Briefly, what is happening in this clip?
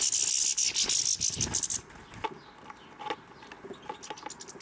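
European goldfinches twittering in short, busy bursts.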